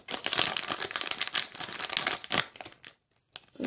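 Plastic blind bag crinkling as it is handled and squeezed to work a toy figure out, for about two and a half seconds before it stops.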